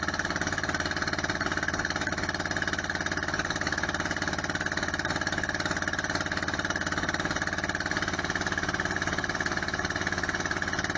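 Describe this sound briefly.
Outrigger boat (bangka) engine running steadily, its hum holding the same pitch and loudness throughout.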